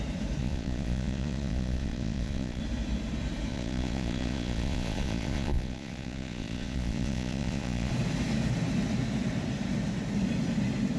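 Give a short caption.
Empty centerbeam and bulkhead flatcars of a freight train rolling past, a steady rumble of steel wheels on rail.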